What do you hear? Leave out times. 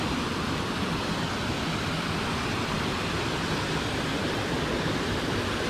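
Water rushing steadily over a small concrete dam spillway into a creek.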